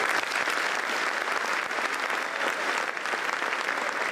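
Audience applauding: a steady, dense sound of many hands clapping.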